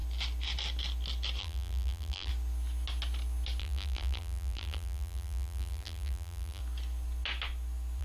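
Crinkling and clicking of an instant cup noodle's plastic and paper packaging handled close to the microphone: a dense run of crackles for the first couple of seconds, then scattered single clicks and one sharper snap near the end. A steady low hum runs underneath.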